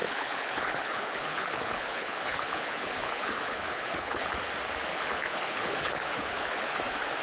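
Snowmelt creek rushing steadily over rocks, with a few faint scattered ticks over it.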